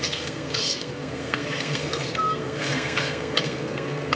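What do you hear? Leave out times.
Sliced onions sizzling in a hot wok just after a little water is added, steaming, while a stainless steel wok spatula stirs them with repeated scrapes against the pan.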